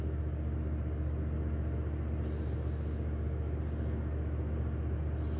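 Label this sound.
machine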